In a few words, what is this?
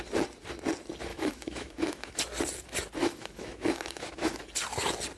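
ice crunching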